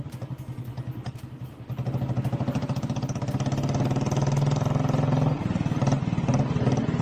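Several motorcycle and scooter engines running as the bikes ride up close on a dirt track. The engine sound grows louder from about one and a half seconds in, is loudest a little past the middle, then eases slightly as the lead motorcycle goes by; throughout it has a low, even pulsing beat.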